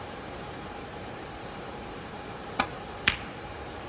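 Snooker shot: the cue tip strikes the cue ball, then about half a second later the cue ball clacks into a red, the louder of the two clicks. Both come late in a hushed arena with a faint steady hum.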